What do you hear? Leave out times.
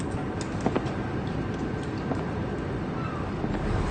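Low steady background noise with scattered clicks.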